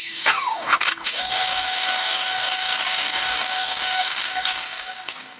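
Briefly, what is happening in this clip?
Compact wood router running at high speed with a high-pitched whine.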